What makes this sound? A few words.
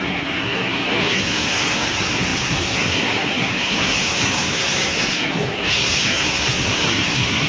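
floodwater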